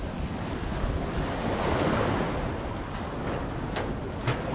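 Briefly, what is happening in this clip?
Wind buffeting the microphone over the wash of small surf breaking on a beach.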